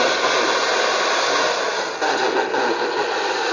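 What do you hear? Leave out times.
Handheld FM radio receiver's speaker giving steady static hiss while it is tuned up the band around 94 MHz. The signal is too weak to hold a station, so it plays inter-station noise.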